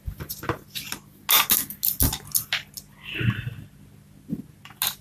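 Cardboard puzzle cards clicking and tapping against a glass tabletop as they are handled and set down: a run of light, irregular clicks, loudest about two seconds in.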